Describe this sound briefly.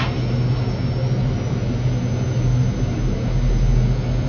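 A steady low hum.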